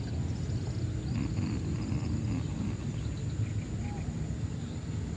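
Open-air lake ambience: a steady low hum with faint distant voices, and one short chirp about three and a half seconds in.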